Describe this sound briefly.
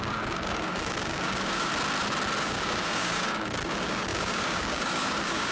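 Wind buffeting the microphone of a camera on a moving vehicle, over a steady engine drone with a thin high whine.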